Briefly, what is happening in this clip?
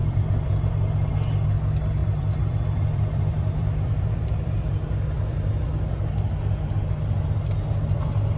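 Heavy truck's diesel engine running steadily.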